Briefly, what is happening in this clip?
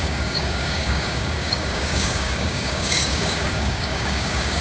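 Freight train of open hopper cars rolling past: a loud, steady rumble and clatter of steel wheels on the rails.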